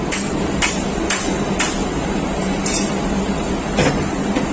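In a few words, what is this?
hammer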